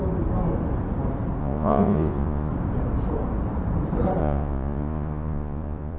Lithuania, Vilnius, belfry of Sv. Jonas Church
there's a viewpoint on belfry of Sv. Jonas church (45 meters in height) to watch the city's panorama...and here's a soundscape from this height.